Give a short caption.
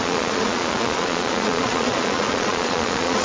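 Swarm of honeybees buzzing as it settles into a hive box.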